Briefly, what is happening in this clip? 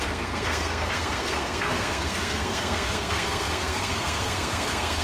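Big Thunder Mountain Railroad mine-train roller coaster running along its track, heard from a seat on the train: a steady rumble and clatter.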